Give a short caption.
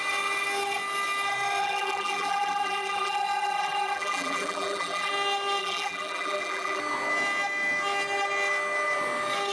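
Stone CNC router's spindle carving a white stone figure turning on the rotary axis under coolant water: a steady high-pitched whine over a grinding hiss.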